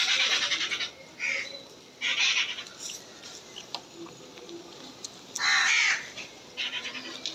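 Harsh, caw-like bird calls in several bursts, loudest near the start and again about five and a half seconds in.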